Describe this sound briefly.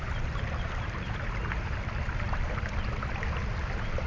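Steady rush of water flowing over a concrete pond spillway.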